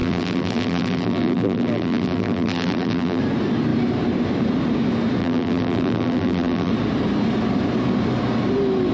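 Steady rumble of a vehicle on the move, with a few brief rattles or crackles near the start and about two and a half seconds in.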